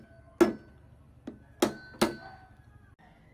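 A kitchen cleaver striking the shell of a steamed mud crab claw to crack it: five sharp knocks over about two and a half seconds, the second the loudest and the last two ringing briefly.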